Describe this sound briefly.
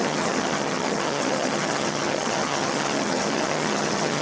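Shallow river rushing steadily over a rocky bed.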